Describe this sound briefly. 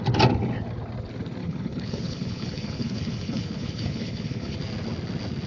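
Small Mercury outboard motor running steadily at trolling speed, a low drone mixed with wind on the microphone.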